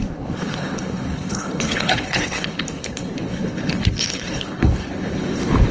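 Scattered light clicks and knocks of fishing tackle being handled in a boat, with a cluster of small clicks partway through and one sharper knock a little past the middle.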